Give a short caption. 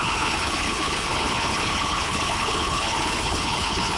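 Belt-driven circular sawmill cutting a log.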